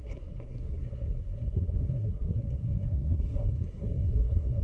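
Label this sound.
ATV engine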